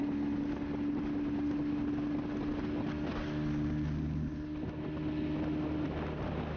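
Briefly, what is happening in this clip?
Outboard motor of a flats skiff running at speed, with a steady rush of wind and water beneath its tone, which shifts pitch several times.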